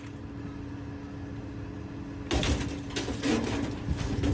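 Garbage truck's engine running with a steady low hum; about halfway through, a run of irregular clanks and knocks begins.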